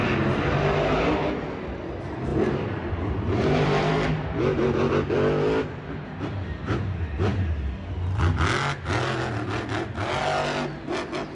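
Grave Digger monster truck's supercharged V8 revving hard in repeated surges, the engine note climbing and falling as the throttle is worked, with the strongest bursts about three and a half seconds in and again near the end.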